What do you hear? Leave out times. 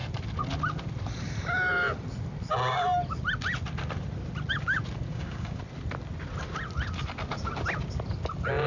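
Domestic geese honking in scattered calls, about a dozen spread over the time, some in quick pairs.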